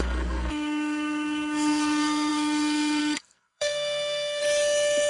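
A button clicks on a Breville espresso machine, then its pump runs with a steady buzzing hum as it pushes water with a descaling tablet dissolved in it through the machine. The hum cuts off abruptly about three and a half seconds in and comes back at a higher pitch.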